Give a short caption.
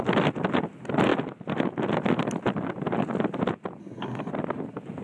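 Gusty wind buffeting the microphone, a rushing noise that swells and drops with each gust.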